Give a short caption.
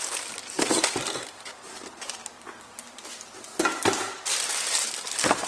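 A clear plastic bag crinkling and a cardboard box rustling as a bagged part is lifted out and handled. The crackles come irregularly.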